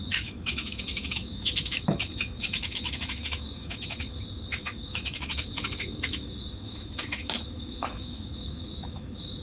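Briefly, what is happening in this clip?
Short scraping strokes and small clicks as the enamel is scraped off the copper winding wire of a motorcycle stator, baring it for a joint. Crickets chirr steadily underneath.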